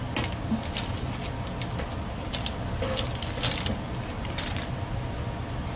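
Marker pens and papers handled on a wooden tabletop: a sharp click at the start, another about half a second later, then scattered soft taps and rustles, over a low steady hum.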